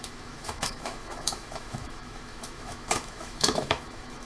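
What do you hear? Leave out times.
A small cardboard box being handled and opened by hand: scattered taps, clicks and scrapes of cardboard as it is turned over and its lid is worked free.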